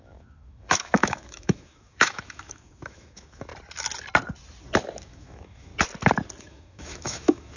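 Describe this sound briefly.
Fiskars Mini Maul chopping into wood rounds to split them.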